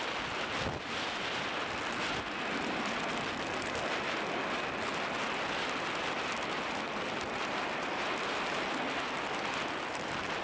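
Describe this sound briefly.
Jet airliner engine noise from a British Airways Airbus A319 landing on a wet runway, mixed with storm wind buffeting the microphone and heavy rain drumming on an umbrella held over it, a steady dense rush.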